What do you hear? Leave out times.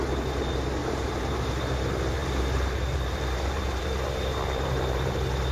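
AgustaWestland AW101 Merlin three-engined helicopter hovering low and descending to land, loud and steady: deep rotor beat with a steady high turbine whine over it.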